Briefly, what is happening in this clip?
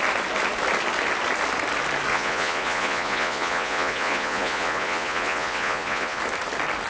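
An audience applauding at length.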